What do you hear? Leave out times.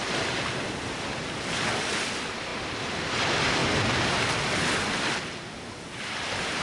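Ocean surf: waves breaking and washing in.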